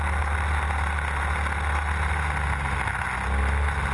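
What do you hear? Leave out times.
Desert Aircraft DA-150 twin-cylinder two-stroke petrol engine of a large-scale model aerobatic plane running in flight, heard close up from an onboard camera beside the cowl, with the propeller and airflow rushing over the microphone.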